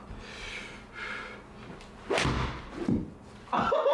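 Golf iron striking a ball hard in an indoor simulator bay: one loud, sharp impact about two and a half seconds in, with the ball hitting the simulator screen almost at once, followed about half a second later by a second, fainter click. A short exclamation comes near the end.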